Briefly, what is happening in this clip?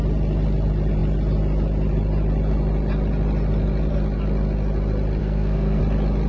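A motorboat's engine running steadily with a deep drone, over the rush of water along the hull.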